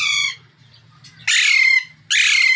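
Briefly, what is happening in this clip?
Alexandrine parakeet squawking: two short calls that fall in pitch.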